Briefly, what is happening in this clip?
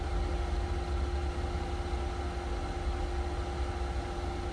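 Steady mechanical hum.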